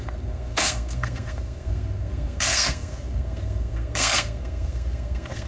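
Flipper knife's D2 steel blade slicing through sheets of plain printer paper in a sharpness test: three quick swishing cuts, about a second in, around three seconds and just past four seconds, the middle one the longest, with a fainter fourth near the end.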